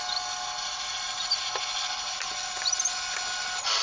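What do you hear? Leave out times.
Plywood model parts clicking and knocking as they are handled and fitted together on a workbench.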